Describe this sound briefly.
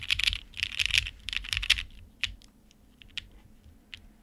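Rapid typing on a gummy-O-ring-mounted Mekanisk Klippe T mechanical keyboard with lubed NK Launch Cream linear switches, a full aluminium plate and GMK keycaps.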